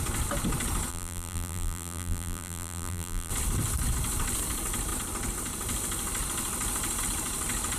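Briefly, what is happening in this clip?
TAFE 45 DI tractor's diesel engine idling steadily under a steady hiss.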